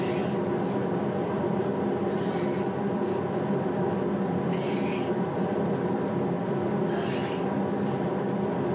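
Steady drone of industrial fans played back as white noise from a recording. On top of it come four short hissing breaths, about every two and a half seconds, in time with the exercise.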